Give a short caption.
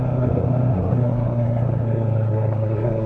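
Motorcycle engine running under way as it is ridden, its pitch dipping and climbing several times with throttle changes, over a steady low rush of wind and road noise.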